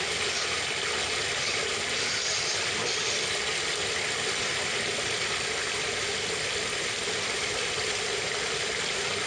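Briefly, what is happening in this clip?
Steady rush of a shallow stream spilling over a small rocky waterfall.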